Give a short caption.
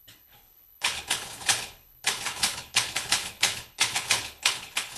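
Typewriter keys clacking in fast, even runs of keystrokes, broken by a few short pauses.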